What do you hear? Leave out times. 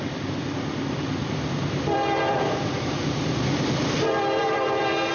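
Norfolk Southern GE D9-44CW diesel locomotive's horn blowing the grade-crossing signal as the train approaches: long, long, short, long.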